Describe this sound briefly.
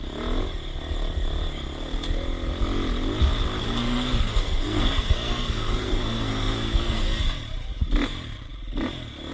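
Dirt bike engine revving up and down again and again on a rough off-road climb.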